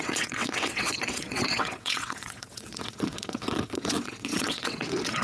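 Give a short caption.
Close-miked eating: a person bites and chews a chicken drumstick, with wet chewing broken by many sharp crunches as the cartilage at the bone end is crushed between the teeth.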